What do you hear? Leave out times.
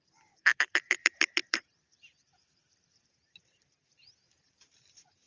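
Male grey francolin calling.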